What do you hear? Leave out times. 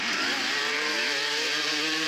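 Suzuki RM250 single-cylinder two-stroke dirt bike engine pulling under load as it is ridden.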